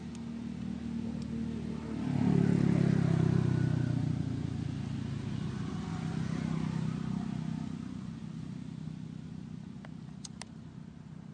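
A motor vehicle's engine running steadily, swelling louder about one and a half seconds in and then slowly fading away. Two sharp clicks come near the end.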